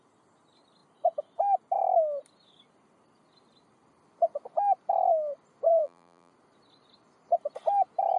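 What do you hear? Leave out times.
Common wood pigeon cooing.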